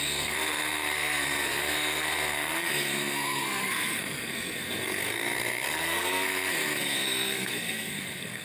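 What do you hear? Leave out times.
Pitster Pro pit bike's small single-cylinder four-stroke engine, heard from on board.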